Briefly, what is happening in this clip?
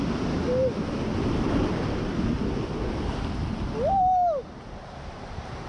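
Water rushing and splashing around an inner tube sliding through a ProSlide Tornado tube slide and its funnels, with wind noise on the microphone.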